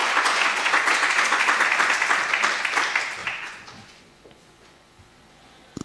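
Audience applauding, a dense patter of many hands clapping that dies away about three and a half seconds in. A couple of short soft knocks follow near the end.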